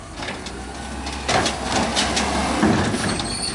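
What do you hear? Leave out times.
Peterbilt 320 automated side-loader garbage truck at work: the diesel engine revs up and down as the hydraulic arm lifts and dumps carts, with sharp knocks of carts hitting the hopper and hisses of the air brakes.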